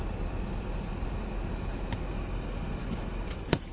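Steady low road rumble of a car being driven, heard from inside the car, with one sharp click near the end.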